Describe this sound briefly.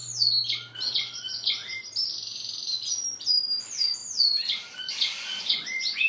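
Several Spanish timbrado and Gloster canaries singing at once. Their rolling trills, long held whistles and quick down-slurred notes overlap without a break.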